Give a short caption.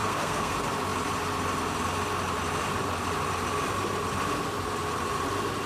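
Diesel engine of a Dingli DL-360 wheeled rotary drilling rig running steadily as the rig drives up a steel ramp onto a truck bed. A few sharp knocks stand out.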